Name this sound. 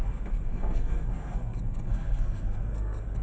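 rumble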